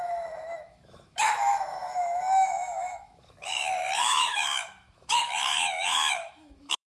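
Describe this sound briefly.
French bulldog howling.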